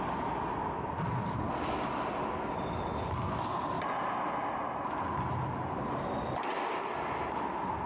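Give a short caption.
Racquetball rally in an enclosed court: a series of sharp cracks as the ball is struck by racquets and rebounds off the walls and floor, each with a short echo, over steady background noise.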